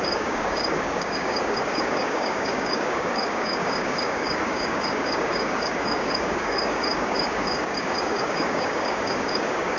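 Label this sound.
insect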